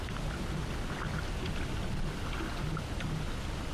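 Kayak paddle lightly splashing and dripping in river water, heard as small scattered splashes over a steady low rumble.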